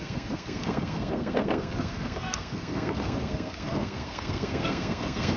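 Wind buffeting the camera microphone: a steady, loud low rumble.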